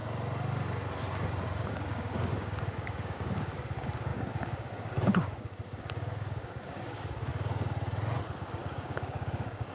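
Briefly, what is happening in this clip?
Honda CB150R's single-cylinder engine running at low speed under light throttle as the bike is ridden slowly along a rough dirt path, the engine note rising a little and easing off.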